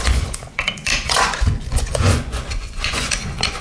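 Handling noise from a Samsung U28E590D monitor stand's plastic and metal parts being worked with a screwdriver: a few short hard clicks and knocks, the sharpest about a second in.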